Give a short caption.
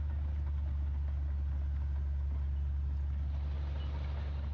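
Bulldozer's heavy diesel engine running with a deep, steady drone. The engine noise grows louder and harsher in stretches.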